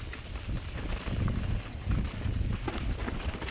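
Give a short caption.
Mountain bike riding down a rough dirt singletrack: the bike rattles and knocks over roots and bumps, with its tyres running over dirt and dry leaves. Wind rumbles on the microphone throughout.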